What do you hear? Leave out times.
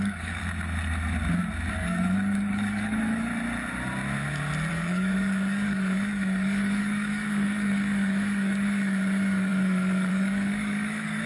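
Midget race car's Ford Focus-based four-cylinder engine running at high revs, heard from the cockpit.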